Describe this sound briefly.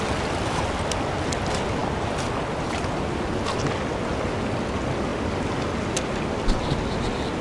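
Steady rush of a river running over a pebble shoal.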